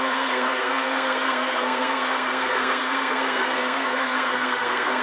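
Blendtec blender running loud and steady with a constant hum, blending rolled oats, eggs and applesauce into a thick muffin batter.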